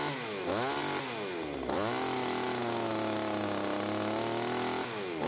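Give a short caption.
Two-stroke pruning chainsaw running and being revved: it idles.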